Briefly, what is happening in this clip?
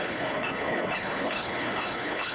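Blacksmith's hammer work on red-hot iron at an anvil.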